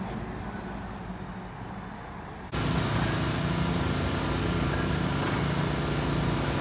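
Road traffic rumbling by, then a sudden cut nearly two and a half seconds in to a louder, steady mechanical hum with several held tones over a broad hiss.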